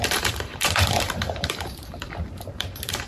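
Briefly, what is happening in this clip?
Light, irregular clicks and rustles of a plastic candy-kit package being handled.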